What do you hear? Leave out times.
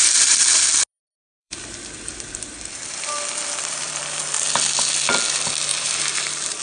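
Oats chilla batter sizzling loudly in a hot frying pan as it is spread with a ladle. After a brief cut to silence the sizzle comes back quieter.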